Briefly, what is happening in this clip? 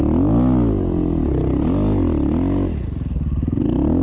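Rally motorcycle engine revving up and down over and over.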